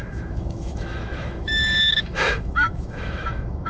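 A metal detecting pinpointer gives a short buzzing tone about halfway through as the probe closes on the target in the soil. Bird calls sound faintly afterwards.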